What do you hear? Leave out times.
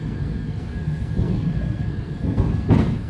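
Passenger saloon of an ET2M electric multiple unit under way: a steady low rumble of the running train with a faint steady high whine, broken by a few sharp knocks.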